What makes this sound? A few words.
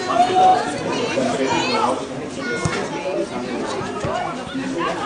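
crowd chatter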